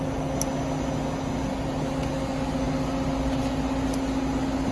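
Daewoo Puma 240 MSB CNC turning center running with a steady hum and a constant whine while its main spindle is driven under C-axis control.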